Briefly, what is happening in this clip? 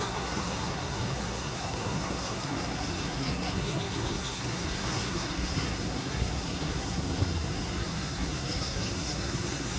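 Steady low outdoor rumble, with a small bird chirping in quick runs of short high notes several times.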